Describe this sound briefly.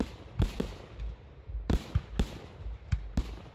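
Fireworks display: many sharp bangs of bursting shells.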